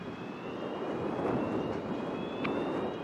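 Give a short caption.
Dockside ambience: a steady low rumble of wind and distant engines, with a faint high whine that rises slowly in pitch.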